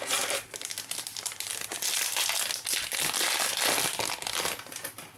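Foil wrapper of a Panini Prizm Fast Break trading-card pack crinkling and crackling as hands pull the pack open. It is loudest in the middle and dies away near the end.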